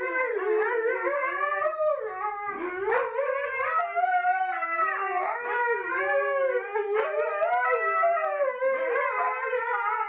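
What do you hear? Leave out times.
Several husky sled dogs howling together in greeting, their overlapping voices wavering up and down in pitch without a break.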